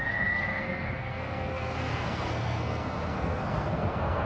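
Fighter-jet engine sound: a steady rushing roar with a high whine that slowly rises in pitch.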